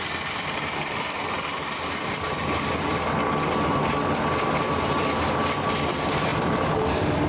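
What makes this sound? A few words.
factory machine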